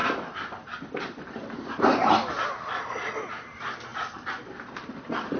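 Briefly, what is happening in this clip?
A bulldog puppy panting in quick, irregular breaths as it runs about.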